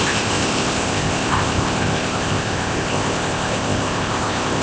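A shallow river rushing over rocks, a steady, even wash of water noise.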